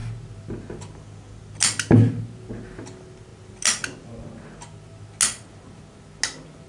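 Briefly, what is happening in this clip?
Tailor's scissors cutting cotton blouse fabric.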